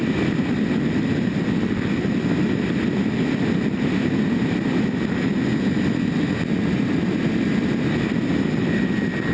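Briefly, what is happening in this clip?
Twin-engine RC model plane's motors and propellers running steadily in cruise, heard from a GoPro mounted on the aircraft. A steady rushing drone of prop wash and air over the camera, with a faint steady whine above it.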